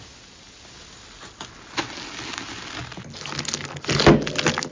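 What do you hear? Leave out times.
Slime being squeezed, pressed and poked by hand: many sticky pops, crackles and crunches.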